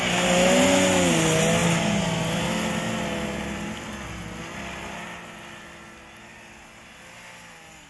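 Ski-Doo Expedition 900 ACE Turbo snowmobile, its turbocharged three-cylinder four-stroke engine revving under load as the sled churns out of deep snow. Loudest about half a second in, with the pitch rising and falling, then fading steadily as the sled drives away.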